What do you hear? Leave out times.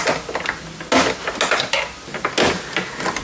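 Plastic centre-dash trim panel of a BMW E90 being pried loose by hand: a series of sharp plastic clicks and snaps, about five.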